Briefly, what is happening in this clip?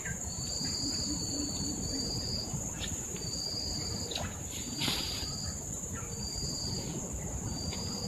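Insects calling in tropical forest: one steady high-pitched buzz.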